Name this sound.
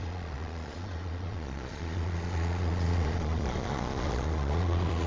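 rumble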